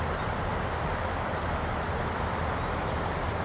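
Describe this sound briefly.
Steady outdoor ambient noise: an even hiss with a low rumble underneath, unchanging in level.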